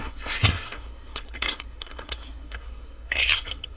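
Close-up handling noise: scattered clicks and a dull thump about half a second in, then a short hiss near the end.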